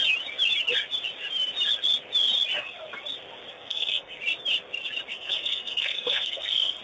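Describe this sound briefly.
Many wild birds calling over one another, a busy, continuous chatter of short chirps and calls.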